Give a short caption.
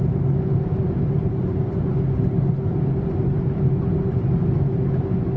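Cabin noise inside an Airbus A330-343 taxiing, its Rolls-Royce Trent 700 turbofans at low taxi thrust: a steady drone with a low hum and a steady mid-pitched tone over it.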